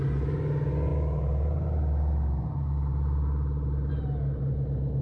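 Sixth-generation Camaro's V8, fitted with headers and running on E85, burbling steadily at low speed as the car rolls along: a deep, even exhaust rumble.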